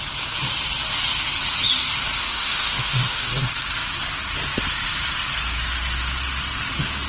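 Stir-fried noodles sizzling in a hot frying pan while being tossed with a spatula, a steady hiss with a few light clicks of the utensil.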